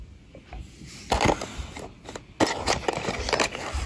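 Handling of a cardboard toy-kit box with a small metal spanner and hex key lying on it: a single sharp knock about a second in, then a run of scraping and clattering clicks.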